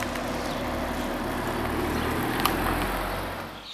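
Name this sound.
car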